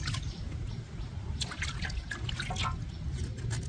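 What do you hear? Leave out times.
Water trickling and dripping, with irregular small clicks and knocks throughout.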